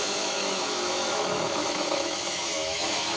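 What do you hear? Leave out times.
Angle grinder with a cutting disc cutting through metal. Its motor pitch sags and recovers several times as the disc bites.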